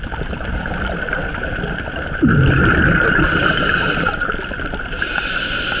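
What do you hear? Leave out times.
Underwater sound of scuba divers breathing through their regulators.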